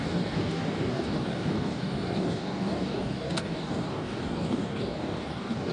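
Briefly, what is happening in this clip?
Road noise inside a moving car on a rain-soaked road: a steady hiss of tyres on wet pavement.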